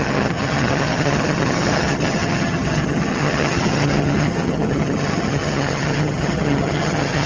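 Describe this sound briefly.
New Holland tractor's diesel engine working under load as it pulls a reversible plough, loud and rough.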